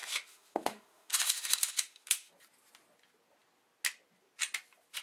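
Glock 19 pistol being field-stripped by hand: a run of sharp clicks and clacks as the magazine comes out and is set down and the slide is worked and pulled off the frame. The clicks bunch together about one to two seconds in, then come singly later.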